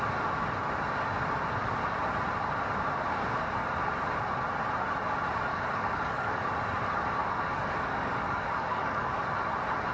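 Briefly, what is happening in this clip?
Tyre and road noise from a 2010 Lexus IS250 driven at highway speed, heard from inside the front wheel well: a steady, loud rush with no distinct knocks or clunks from the suspension.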